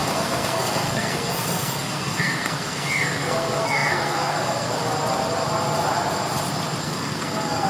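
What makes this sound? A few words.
outdoor ambience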